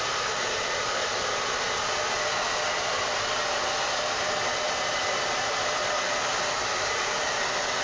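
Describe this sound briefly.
Handheld blow dryer running steadily, a loud even whoosh of air.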